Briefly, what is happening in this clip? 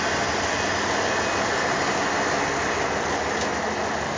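Diesel freight locomotive running as it approaches and passes close by.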